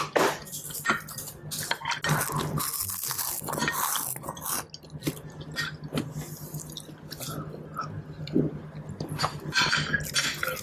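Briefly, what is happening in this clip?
Close-miked eating of seblak: slurping of spicy broth and wet chewing, with metal spoons clinking and scraping against a glass baking dish in an irregular run of small clicks.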